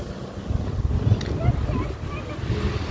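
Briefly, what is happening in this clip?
Wind rumbling on a phone's microphone.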